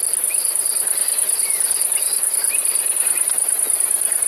Marais poitevin, France - Swamp calm evening landscape, frog
Entre les champs et les marécages des oiseaux, une grenouille et des insectes.
Between the swamps and the fields, some birds, insect, a frog and a mosquito.
/zoom h4n intern xy mic